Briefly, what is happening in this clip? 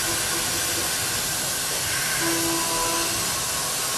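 Haas CNC vertical mill cutting an aluminium block with an end mill.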